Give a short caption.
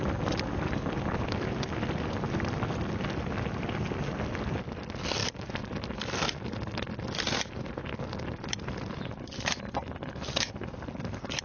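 Pork neck bone stew boiling in a wide cast-iron cauldron-lid pan: a steady bubbling hiss with louder surges.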